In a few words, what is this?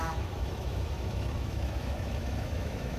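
vehicle horn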